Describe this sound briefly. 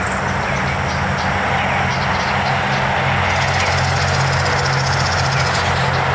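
Outdoor ambience.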